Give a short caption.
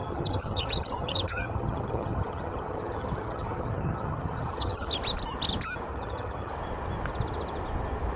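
Dunnock singing.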